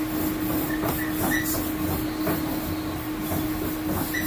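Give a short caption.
Servo-hydraulic load and boundary condition boxes running a real-time earthquake test. A steady hum and hiss carries on throughout, with irregular clicks and knocks from the actuators as they drive the pier specimens.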